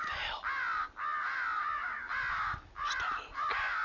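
Crow call sounding a run of caws, one after another with short gaps between them, to draw crows in during a crow hunt.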